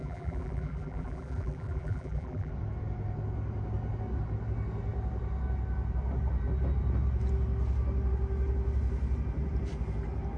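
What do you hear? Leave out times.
Greater Anglia passenger train running at speed, heard from inside the carriage.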